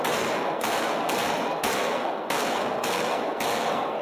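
Glock 19C compensated 9mm pistol firing about seven shots in steady succession, roughly two a second, each shot echoing heavily off the walls of an indoor range.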